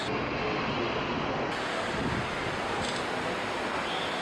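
Steady, even background hiss with no distinct events standing out.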